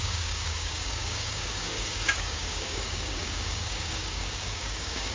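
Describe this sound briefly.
Chicken wings sizzling steadily in a steel wok.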